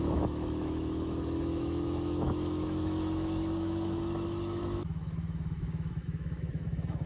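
Motorcycle engine running under way, with a strong steady tone that rises slowly in pitch. About five seconds in, the sound cuts abruptly to a slower, evenly pulsing engine beat.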